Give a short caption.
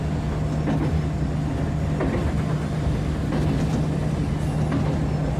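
Electric train running steadily on the JR Wakayama Line, heard from just behind the driver's cab.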